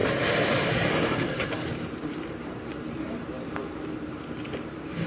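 A mass of black soldier fly larvae writhing and feeding on pizza, a faint wet crackling and rustling, louder for the first second or so, then quieter with a few small clicks.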